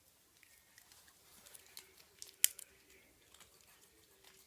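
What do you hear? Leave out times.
Mostly quiet.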